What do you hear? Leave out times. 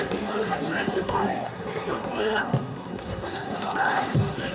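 Indistinct voices of players and spectators calling and talking around a football pitch, several at once and with no clear words.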